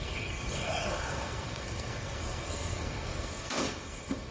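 A single sharp, loud knock as gear is loaded onto the pickup, with a fainter tap about half a second later.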